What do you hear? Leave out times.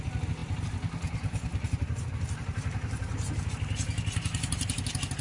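A motorcycle engine idling with a steady, rapid low pulse, the loudest sound throughout. Over it come the scratchy strokes and clicks of a knife blade scraping scales off a catla fish.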